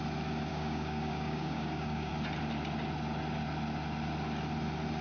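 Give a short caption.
Kubota U-55 mini excavator's diesel engine running steadily while its hydraulics work the boom, arm and bucket.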